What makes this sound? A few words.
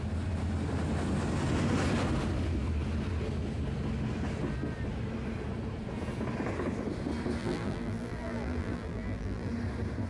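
freight train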